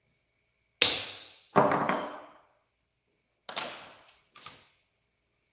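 Hammer striking a steel transfer punch twice, sharp blows that each ring and fade over most of a second, marking divots in the rifle stock through the cheek riser's slots. Two lighter knocks follow.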